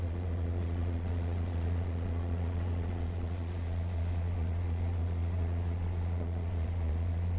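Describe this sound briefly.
Large sawmill band saw running with a steady, loud low hum, its blade sawing a thick slab off a big log.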